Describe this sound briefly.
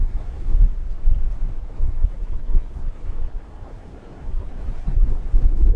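Strong, gusty wind buffeting the microphone.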